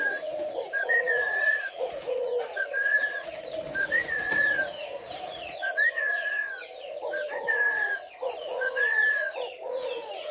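Male white spotted doves cooing over and over, calls repeating about once a second, with other caged doves cooing at the same time.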